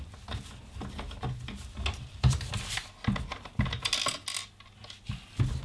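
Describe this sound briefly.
Irregular small clicks and light clatter of a screwdriver backing tiny screws out of a Dyson V11's plastic motor housing, with the small metal screws set down on the counter and the plastic body handled.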